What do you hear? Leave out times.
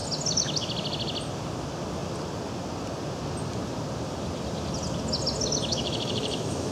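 House wren singing: five bubbly songs, each a quick tumble of notes falling in pitch and ending in a fast trill. The first two come close together.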